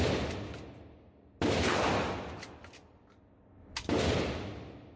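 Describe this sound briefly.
12-gauge Mossberg 500 pump shotgun firing slugs in an indoor range.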